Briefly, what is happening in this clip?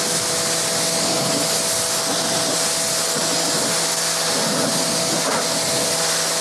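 Kärcher K5.740 electric pressure washer running, its motor and pump humming steadily under the loud hiss of the water jet spraying a wooden picnic table.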